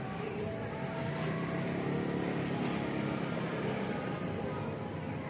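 Steady low engine rumble of a motor vehicle, swelling about one and a half seconds in and easing off, with a couple of faint light clicks.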